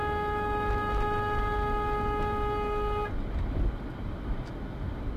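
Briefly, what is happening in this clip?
Steady low rumble of a car driving, heard from inside the cabin.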